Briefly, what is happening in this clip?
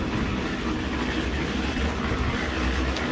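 A machine running steadily with a rattling clatter, under the scrape of an aluminium straightedge being drawn through wet concrete to level a slab.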